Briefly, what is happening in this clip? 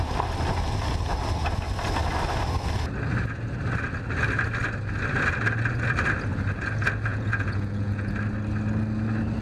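Škoda 100L rally car's 1.3-litre Škoda Felicia four-cylinder engine on motorcycle carburettors, accelerating hard through the gears.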